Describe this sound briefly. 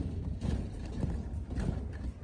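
Shopping cart rolling over a store floor, with a low rumble from the wheels and irregular knocks and rattles from the wire basket.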